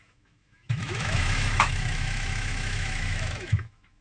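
Domestic sewing machine stitching a hem along the edge of cotton fabric: it starts about a second in, speeds up, runs steadily for nearly three seconds and slows to a stop near the end. A single sharp click sounds partway through the run.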